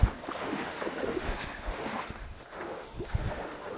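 Water splashing and sloshing as someone wades through shallow lake water.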